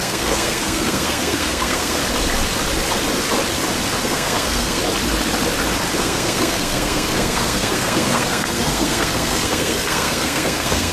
Deep Lock Quarry - Lock 28
Recorded at Deep Lock Quarry, specifically Lock 28, the deepest lock in the Ohio Erie Canal. This part of the canal now rarely fills, but some water does flow in, which you will hear throughout the recording. There is also a historic quarry on the site. Millstones from the historic Shumacher Mill, the predecessor of Quaker Oats, can be found onsite, along with other interesting quarry castoffs and remnants of the quarry itself. Reputed to be haunted, this place is heavily forested and has always struck me as melancholy. It is an important nesting site for songbirds, including the vulnerable cerulean warbler. The Lock is located in Cuyahoga National Park and can be accessed via the Deep Lock Quarry parking lot or via the Ohio Erie Canal Towpath Trail. You can hear the sound of bikers and walkers on the trail.